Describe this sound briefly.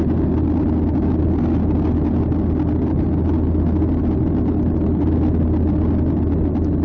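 Steady low drone of a jetliner's engines and rushing air heard inside the cabin during the climb after takeoff.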